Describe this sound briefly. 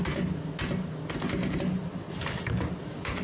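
Typing on a mechanical keyboard: uneven runs of keystrokes with short pauses between them.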